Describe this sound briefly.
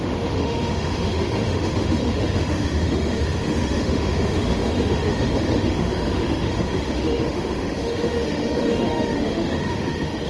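Freight train's covered hoppers and tank cars rolling past at close range: a steady heavy rumble of wheels on rail, with a thin wheel squeal held over it.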